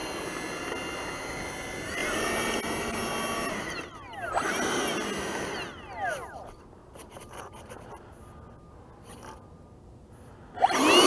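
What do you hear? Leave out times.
Electric ducted fan of a Freewing F-86 Sabre RC jet being run up during pre-flight checks.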